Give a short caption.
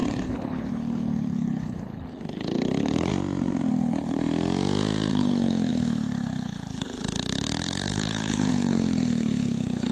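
Honda QA50 minibike's small single-cylinder four-stroke engine running at a steady cruising speed.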